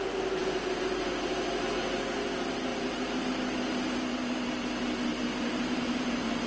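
Ford 6.0L Powerstroke diesel truck winding down on a chassis dyno after a pull. A falling whine levels off about two and a half seconds in, over a steady rushing noise.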